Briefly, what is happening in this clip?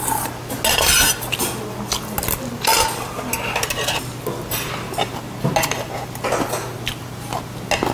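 A metal spoon clinking and scraping in a stainless steel bowl as the last of the food is spooned up and the bowl is scraped clean, in short irregular clinks.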